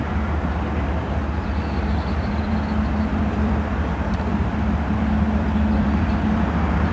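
GE Evolution Series diesel-electric locomotives (an ES44AC leading an ES44DC) running under power on an approaching intermodal train: a steady low engine drone that grows slowly louder.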